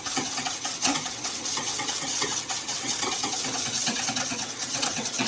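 Wire whisk beating soapy water in a stainless steel bowl to work up suds: a steady, quick swishing and sloshing with many small clicks of the wires against the metal.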